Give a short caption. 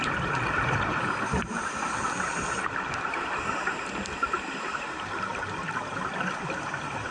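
Underwater ambience of a scuba dive: a steady watery rush with gurgling bubble sounds.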